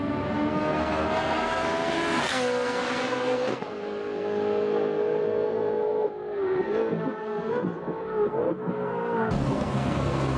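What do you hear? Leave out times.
Race car engines at high revs accelerating on a circuit, their pitch climbing.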